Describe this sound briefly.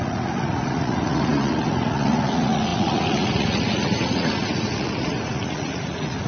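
A vehicle engine running as it drives through standing floodwater on the road, tyres throwing up a splashing spray of water.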